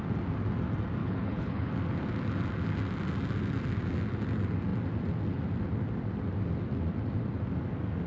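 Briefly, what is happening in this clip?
Launcher E-2, a mostly 3D-printed 22,000 lbf oxidizer-rich staged-combustion LOX/kerosene liquid rocket engine, firing at steady state: a loud, unbroken noise, heaviest in the low end, that holds an even level with no change in thrust.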